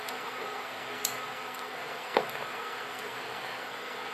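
A few small, sharp clicks and ticks as a cutter's blade scrapes hardened glue off the metal front ring of a camera lens unit, over a steady background hiss.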